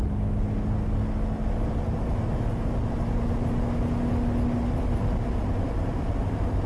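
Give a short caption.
3.9-litre V8 of a 1966 TVR Grantura, heard from inside the cabin while cruising, its exhaust note steady with gentle dips and climbs in pitch as the throttle and speed change.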